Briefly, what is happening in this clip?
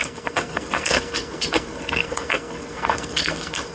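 A person eating spicy stir-fried instant noodles.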